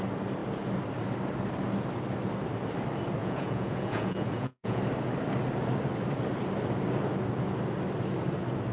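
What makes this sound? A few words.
subway train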